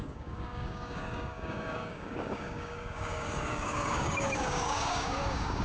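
Freewing 90mm F-22 model jet's electric ducted fan whining through a fast pass: it grows louder from about halfway, peaks a little later, and its pitch falls as it goes by.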